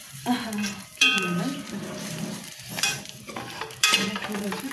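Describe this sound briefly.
Vegetable omelet sizzling in a nonstick frying pan, with a spatula and fork scraping and tapping against the pan as the omelet is loosened and lifted.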